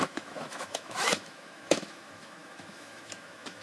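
VHS tapes and their plastic cases being handled: a few faint plastic clicks, a short scraping slide about a second in, and one sharp click just before the two-second mark.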